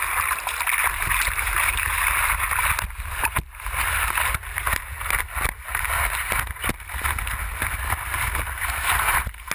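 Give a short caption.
Seawater rushing and splashing over a surfboard and the camera mounted on its nose, with a steady low rumble and a hiss of spray. The sound cuts out briefly many times.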